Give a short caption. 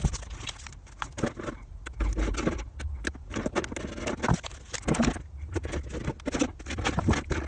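Irregular small clicks, scrapes and rustles of a vinyl sticker sheet being cut out and handled on a cutting mat.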